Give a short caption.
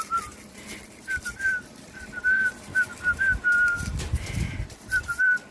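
Clear whistling: a long run of short notes around one pitch.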